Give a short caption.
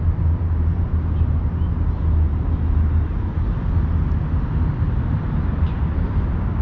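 Steady low rumble of distant road traffic, with a few faint, scattered ticks.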